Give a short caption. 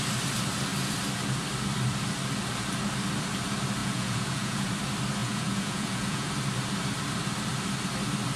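Steady low hum with an even rushing hiss from the stove while a pan of freshly added broth heats.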